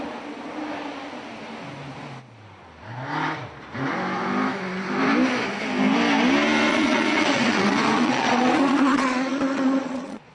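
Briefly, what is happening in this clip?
Rally cars, among them a Ford Focus WRC and a Mk2 Ford Escort, driven hard one after another, their engines revving up and down in pitch through rapid gear changes.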